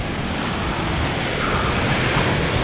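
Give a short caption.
Heavy surf breaking and washing in foam over a rocky reef, with wind buffeting the microphone.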